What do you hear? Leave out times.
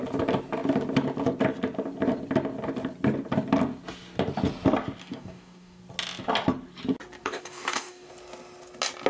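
A small screwdriver clicking and clinking against the screws and metal lid of a desktop hard drive as the lid screws are taken out.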